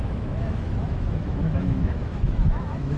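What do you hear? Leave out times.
Steady wash of surf on a sandy beach, with wind rumbling on the microphone and faint voices of people in the background.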